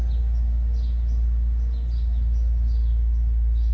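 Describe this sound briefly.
A steady low rumble throughout, with small birds chirping in the background.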